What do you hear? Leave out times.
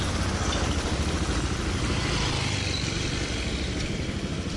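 Motorcycle engine running steadily and low without a break, with street traffic.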